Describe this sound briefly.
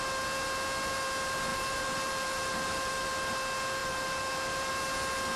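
Small brushless electric motor (Sunnysky 2204 2300kv) spinning a 6x4.5 propeller on a foam flying wing in flight: a steady, high-pitched whine held at constant throttle, heard from a camera strapped to the wing over a constant rush of air.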